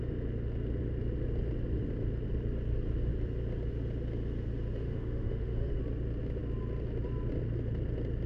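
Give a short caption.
Honda scooter's small engine running at a steady pace while being ridden, with a constant low rumble of engine and riding noise.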